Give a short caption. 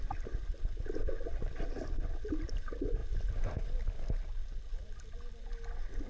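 Muffled underwater water noise and low rumble picked up by a camera held underwater, with muffled voices coming through.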